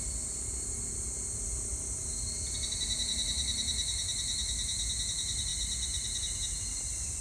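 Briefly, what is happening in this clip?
Higurashi evening cicadas (Tanna japonensis) calling.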